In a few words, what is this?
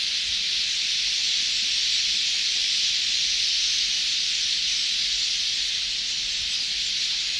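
insects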